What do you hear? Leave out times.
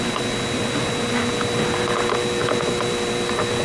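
Scattered light clicks and taps.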